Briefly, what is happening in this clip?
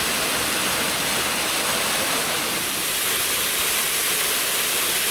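The partly frozen Covel waterfall (Cascata Rio Vioz) rushing steadily, its water still falling beneath a curtain of ice and icicles.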